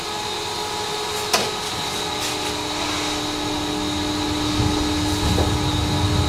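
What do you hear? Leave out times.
Tram gathering speed.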